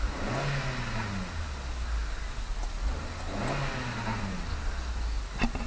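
A Mazda Protégé's 1.8-litre four-cylinder engine idling and being blipped twice, the revs rising and falling back to idle each time. A couple of short clicks come near the end.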